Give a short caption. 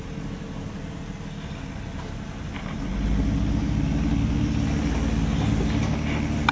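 Jeep Wrangler's engine idling.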